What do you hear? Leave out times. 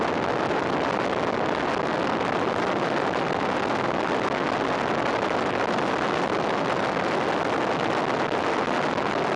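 Steady rush of wind and road noise from a fire engine driving at speed, picked up by a camera mounted outside the cab. No siren or other tones are heard.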